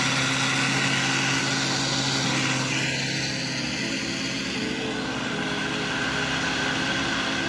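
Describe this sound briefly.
Outboard motor running steadily at cruising speed, pushing a john boat across the lake, over a rushing hiss of wind and water from the wake.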